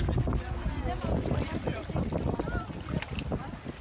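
Several people talking at once in the background, with wind buffeting the microphone in low rumbles.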